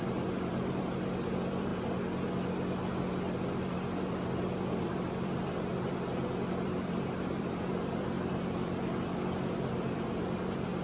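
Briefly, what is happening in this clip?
Steady machine hum with a constant low drone, unchanging throughout, covering the sounds of the workout.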